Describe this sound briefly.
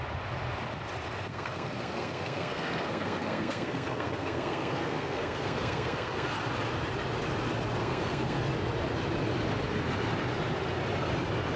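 Freight train passing close by, its wagon wheels clattering over the rail joints with a faint, wavering high squeal from the wheels.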